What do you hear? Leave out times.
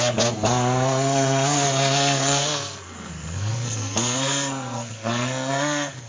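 Rally cars' engines running at high revs as they drive past in turn.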